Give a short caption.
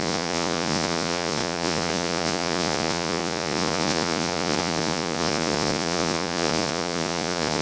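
Shuttleless weaving looms running steadily while weaving towel cloth: a loud, dense, unbroken mechanical clatter.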